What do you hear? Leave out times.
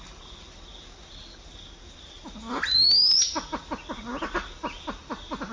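Pheasant calls (Lophura, silver pheasant type).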